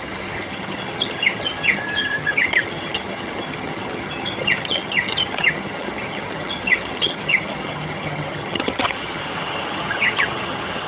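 A wild songbird calling in short, quick downward-slurred chirps, in small groups every second or two. A quick run of sharp clicks or knocks about three-quarters of the way through is the loudest sound.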